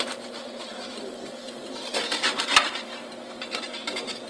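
Metal spatula scraping and clicking against the perforated pan of a Presto Pizzazz pizza oven, heaviest about two to two and a half seconds in, over the steady hum of the oven's turntable motor.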